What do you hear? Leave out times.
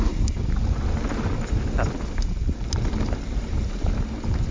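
Mountain bike ridden fast down a dirt trail: wind buffeting the camera's microphone over the tyres rolling on dirt, with frequent sharp clicks and rattles from the bike as it goes over bumps.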